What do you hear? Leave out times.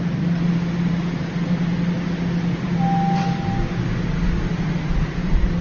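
Subway train interior ambience: the steady low hum and rumble of a running train car.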